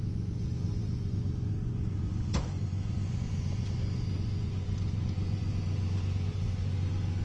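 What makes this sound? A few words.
engine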